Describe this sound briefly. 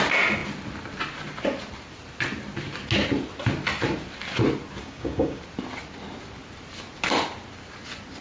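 A deck of tarot cards being handled and shuffled on a cloth-covered table.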